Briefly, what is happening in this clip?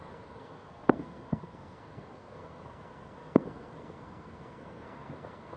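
Distant fireworks going off.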